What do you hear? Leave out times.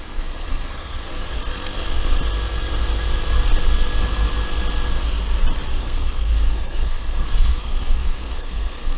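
Yamaha Zuma 50cc scooter riding along at street speed: heavy wind buffeting on the microphone is the loudest part, with the small engine's note faint beneath it, its pitch shifting gently now and then.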